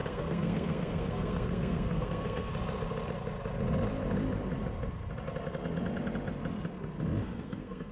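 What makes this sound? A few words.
scooter engine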